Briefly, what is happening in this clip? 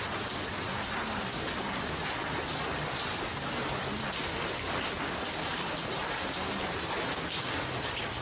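Steady rain falling, an even hiss with the close patter of many individual drops.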